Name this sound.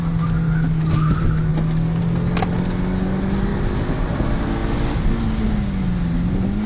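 car engine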